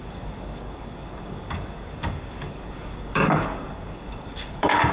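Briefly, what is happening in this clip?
Wooden knocks and clacks as an oak cabinet door panel is taken out of its opening and handled.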